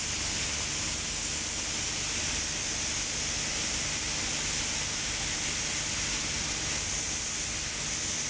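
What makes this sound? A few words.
air hose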